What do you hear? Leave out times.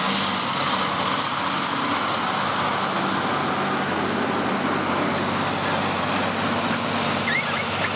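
Diesel engine of a loaded MAN timber truck and trailer running steadily as it drives along a muddy dirt road.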